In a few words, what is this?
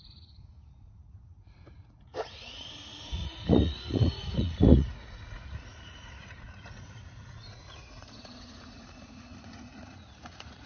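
ducted fan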